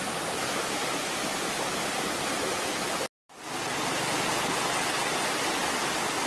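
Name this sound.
stream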